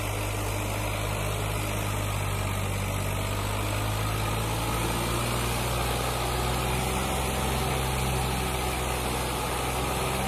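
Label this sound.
tractor engine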